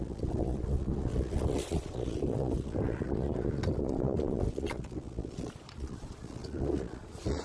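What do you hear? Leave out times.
Wind buffeting the phone's microphone in uneven gusts, a low rumbling roar that swells and drops.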